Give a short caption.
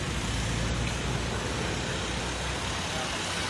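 Steady street noise, mostly a low traffic rumble that goes on without a break.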